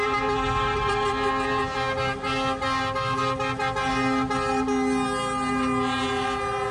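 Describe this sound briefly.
Lorry horns sounding long, sustained chord-like blasts as convoy trucks pass.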